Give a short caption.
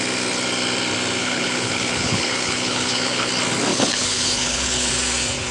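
Small portable electric air compressor running steadily with a buzzing motor hum, pumping up a flat ATV tyre.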